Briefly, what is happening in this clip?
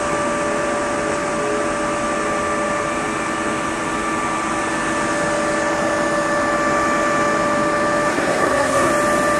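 Cooling fans on a liquid-nitrogen-cooled PC test bench running steadily under benchmark load, a whirring hiss with a constant high whine.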